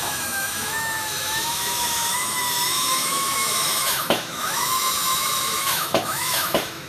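Dental prophy handpiece whining as it polishes teeth with mint prophy paste, its pitch creeping slowly upward. It stops briefly about four seconds in and again near the end, then cuts off.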